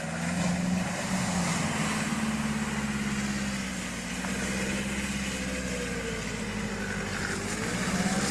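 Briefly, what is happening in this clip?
Nissan Patrol four-wheel drive's engine revving up and down as it works through deep mud ruts.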